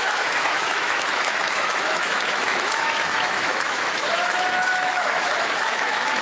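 Audience applauding steadily, with a few faint voices over the clapping.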